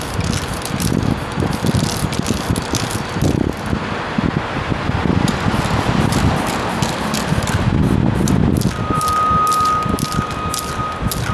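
Aerosol spray paint can rattling in irregular clicks and knocks, over steady outdoor traffic noise. A steady single tone comes in about eight and a half seconds in.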